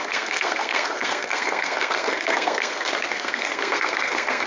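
Audience applauding: many hands clapping continuously, with individual sharp claps standing out.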